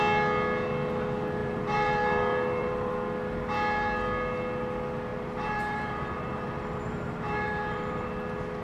St. Isztvan Basilicas bells recorded from the window at the fourth floor of adjacent building.